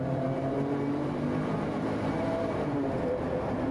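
Police cruiser driving at speed, heard from inside: a steady engine hum and road noise, with a few faint tones that drift up and down in pitch.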